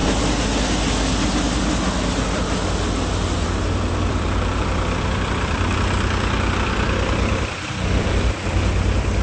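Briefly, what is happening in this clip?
A tractor's diesel engine running steadily under load, powering a multicrop thresher.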